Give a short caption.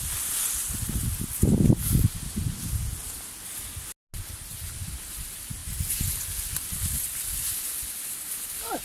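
Wind buffeting a phone microphone in uneven gusts over a steady high hiss.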